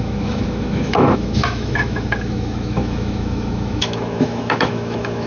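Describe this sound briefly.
Scattered light clicks and knocks as hands handle pinewood crib parts and metal hardware, fitting a rail onto wooden dowels and setting a screw.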